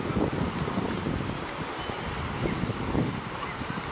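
Wind buffeting the microphone, uneven and gusty, over the wash of small waves breaking at the shoreline.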